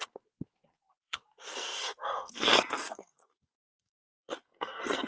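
Close-up eating sounds: biting and chewing roasted meat by mouth, with a few short clicks, then loud stretches of chewing about one and a half seconds in and again near the end.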